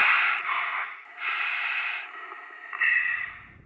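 A person breathing inside a pressure-suit helmet: three breaths, near the start, about one and a half seconds in, and about three seconds in.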